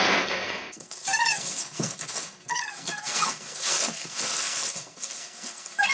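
Bubble wrap rustling and crinkling as it is pulled off a large canvas, with a few short high squeaks in between.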